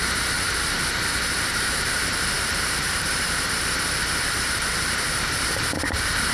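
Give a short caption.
Steady, even hiss throughout.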